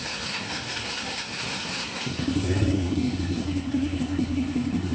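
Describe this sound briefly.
Four-wheeler (ATV) engine cold-started on its electric starter.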